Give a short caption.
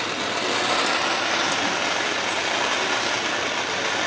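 Steady rushing noise.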